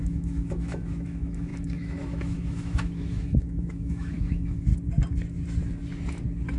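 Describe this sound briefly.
Scattered light clicks and rustles of hands working a new rubber serpentine belt over the engine's pulleys, with a steady low hum underneath.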